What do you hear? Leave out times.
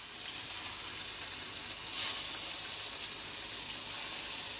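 Salmon pieces sizzling as they fry in hot oil in a nonstick pan.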